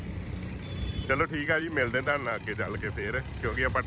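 Steady low running of a ridden two-wheeler's engine, with road noise. A voice talks over it from about a second in.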